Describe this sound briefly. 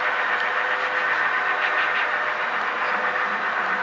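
Empty model-railroad coal hopper cars rolling past on the track: a steady rolling rumble and hum of metal wheels on rails, with a few faint clicks.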